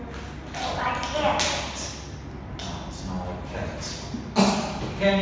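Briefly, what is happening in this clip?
Soft, halting speech in a room.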